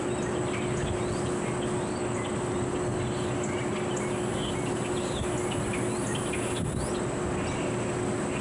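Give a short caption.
Steady outdoor ambience with a constant low hum, overlaid by a high insect buzz.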